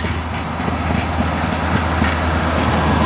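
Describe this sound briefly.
DR1A diesel multiple unit approaching and passing: its diesel engine runs with a steady low drone that grows steadily louder.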